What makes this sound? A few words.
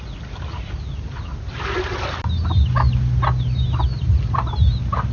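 chicken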